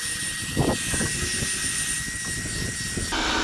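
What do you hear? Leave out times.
Cordless DieHard drill spinning a 1500-grit sanding disc against a wet plastic headlight lens: the wet-sanding stage of a headlight restoration.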